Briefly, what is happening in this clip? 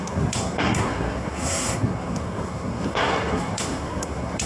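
Fireworks going off, a string of sharp cracks and pops at irregular intervals.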